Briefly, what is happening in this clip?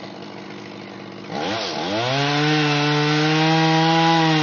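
Chainsaw idling.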